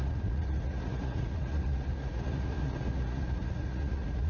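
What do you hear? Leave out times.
Steady low road and engine rumble of a bus moving along the interstate, heard from inside, with a faint thin whine held steady on one pitch throughout.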